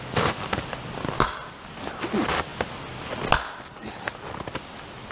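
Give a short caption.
Axe striking and splitting firewood rounds.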